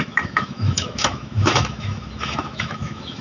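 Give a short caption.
Handling noises around a green junglefowl hen.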